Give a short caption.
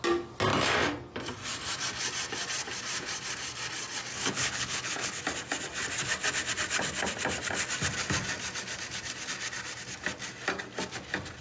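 A refrigerator's metal condensate drain pan being scrubbed clean of corrosion and copper patina: fast, steady rubbing strokes.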